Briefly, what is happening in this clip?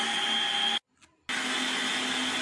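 Arno Planetária Deluxe stand mixer running at high speed, its whisk beating a mousse mixture.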